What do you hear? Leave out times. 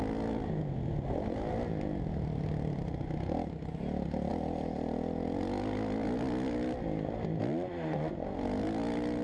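Motocross bike engine revving hard, its pitch climbing and dropping again and again as the rider accelerates, shifts and backs off through the track's sections, heard from on the bike.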